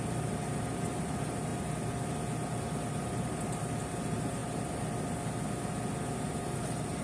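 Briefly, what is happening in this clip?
Reach-in cooler's condensing unit running steadily, the compressor and condenser fan humming with a held tone, while the system, low on R134a, is being topped up with refrigerant.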